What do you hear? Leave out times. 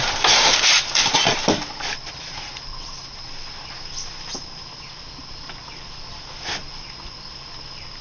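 Insects trilling as one steady high tone.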